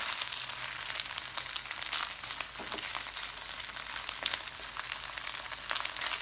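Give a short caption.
Diced pork frying in oil with shrimp paste (bagoong) in a pan: a steady crackling sizzle. A spatula stirs it, with occasional sharp clicks against the pan.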